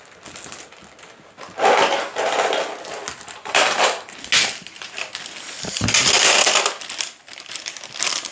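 Plastic courier mailer bag crinkling and rustling as it is handled and pulled open by hand, in several separate bursts, the loudest about six seconds in.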